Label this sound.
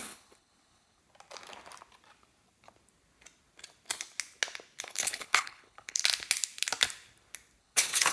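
slime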